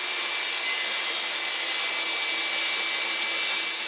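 Shop vacuum motor running steadily: an even rushing noise with a faint constant whine.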